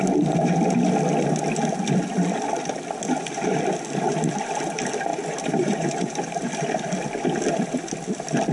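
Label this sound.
water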